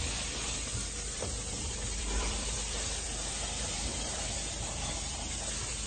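Detailing steamer's nozzle hissing steadily as it jets steam onto a car's interior door panel.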